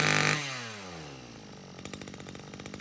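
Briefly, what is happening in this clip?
Maruyama MB320 32cc two-stroke brush cutter engine revved at full throttle in four long steady stretches, its pitch falling briefly and climbing back between them as the throttle is let off and squeezed again.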